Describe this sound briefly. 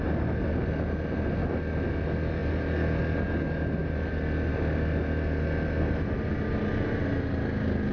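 Yamaha Grizzly 700 ATV's single-cylinder four-stroke engine running under way.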